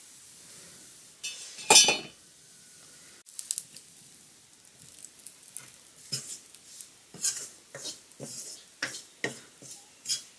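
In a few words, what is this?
ladle and pan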